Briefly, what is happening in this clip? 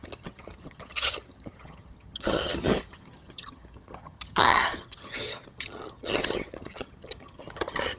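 Close-miked eating sounds.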